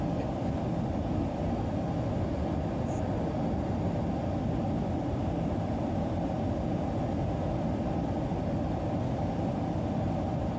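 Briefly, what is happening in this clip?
Steady cabin noise inside a Boeing 767-300ER climbing after take-off: a loud, even rumble of its jet engines and the airflow, heard from a window seat over the wing.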